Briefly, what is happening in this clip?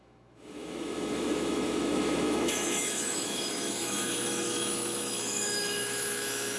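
Table saw cutting through a thick plywood block.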